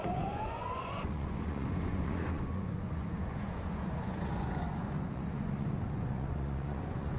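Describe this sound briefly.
Go-kart running on an indoor track, heard from the onboard camera.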